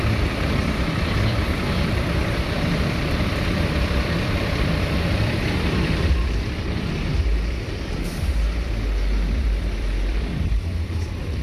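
Big-rig truck engines idling, a loud, continuous low rumble that thins out in the upper range about five and a half seconds in.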